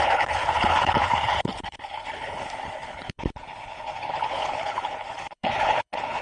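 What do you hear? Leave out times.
Muffled underwater water noise through a waterproof camera housing.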